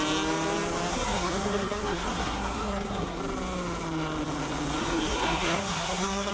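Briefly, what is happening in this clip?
Shifter kart's 125cc two-stroke engine at racing speed, heard from onboard: its high-revving note rises and falls over and over as the kart accelerates out of corners and slows for the next.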